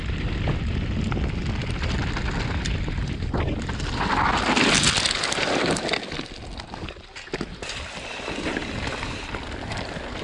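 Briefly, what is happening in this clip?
Wind buffeting the camera microphone over the rumble and rattle of a mountain bike riding fast down a rough dirt trail.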